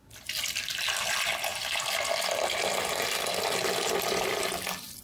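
Water poured in a steady stream into a stainless steel pot of ribs and prunes, starting just under half a second in and stopping about half a second before the end.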